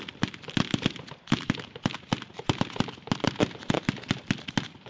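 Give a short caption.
Italian 'batteria' ground fireworks display: a dense, rapid string of firecracker cracks and bangs.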